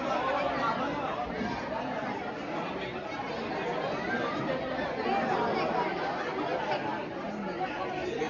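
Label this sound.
crowd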